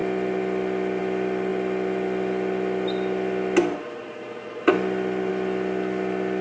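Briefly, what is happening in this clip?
Stat Fax chemistry analyzer's pump motor humming steadily as it reads a glucose sample on a machine with a vacuum leak error.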